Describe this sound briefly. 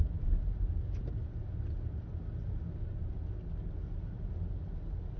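Car driving on a wet road, heard from inside the cabin.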